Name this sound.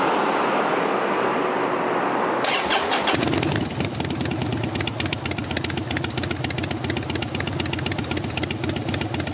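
motorcycle engine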